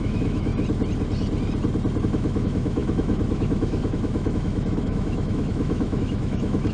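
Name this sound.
vehicle engine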